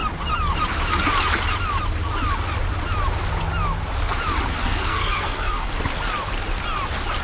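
Wind buffeting the microphone, a steady low rumble, with short falling chirps repeating a few times a second over it.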